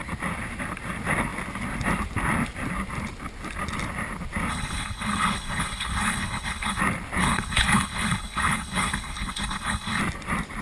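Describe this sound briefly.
Footsteps pushing through dry grass and brush, stems swishing and crunching against clothing and the bow.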